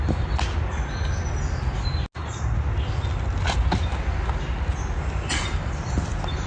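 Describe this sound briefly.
Outdoor ambience: a steady low rumble with a handful of sharp clicks.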